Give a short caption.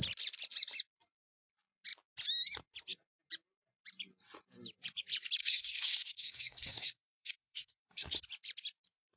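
Small caged songbird (sogon) singing in bursts of rapid, high twittering chirps and trills. There are a few soft thumps and wing flutters as it hops and flies about the cage.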